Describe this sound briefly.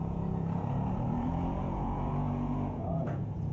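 A motor engine running, its pitch stepping up and down.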